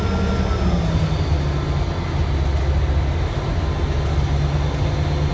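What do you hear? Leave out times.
Cabin sound of a Blue Bird Ultra LF CNG bus under way, its Cummins Westport B Gas Plus natural-gas engine and Allison B300R automatic transmission running with a low hum and a whine that rises in pitch as the bus accelerates.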